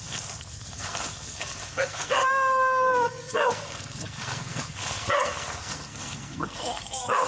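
A puppy yelping and whining, with one long held whine about two and a half seconds in, then several short yelps, over scuffling in dry leaves.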